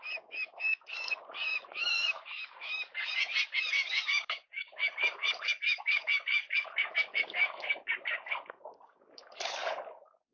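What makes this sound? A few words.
peregrine falcon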